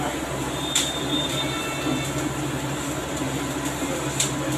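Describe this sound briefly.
Plastic spatula stirring instant noodles simmering in a steel pan on an induction cooktop, with a couple of sharp taps against the pan and a steady hum beneath.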